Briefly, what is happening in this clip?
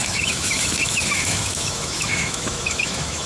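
A flock of young chicks peeping continually, many short high chirps overlapping one another, with a few small clicks among them.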